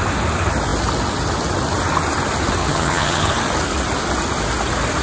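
Water running steadily through a beaver dam, an even rushing sound.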